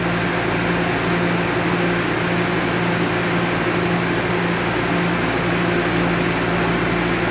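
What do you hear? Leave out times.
Nippon Sharyo light rail car standing with its doors open, its air-conditioning and onboard equipment humming steadily.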